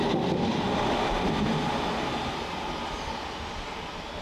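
London Underground S7 Stock train running out of the station, its wheels rumbling on the rails and fading steadily as it moves away. A few sharp clicks sound about half a second in.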